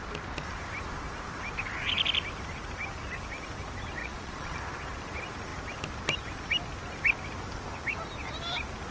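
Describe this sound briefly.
Greater flamingos calling.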